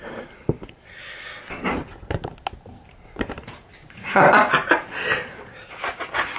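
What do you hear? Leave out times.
Molded-pulp cardboard egg carton being handled and its lid worked open: scattered clicks and crackly scrapes of the cardboard.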